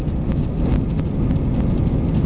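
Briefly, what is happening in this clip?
Airbus A320 cabin noise during the takeoff roll and lift-off: the jet engines at takeoff thrust and a loud, steady low rumble, heard from inside the cabin.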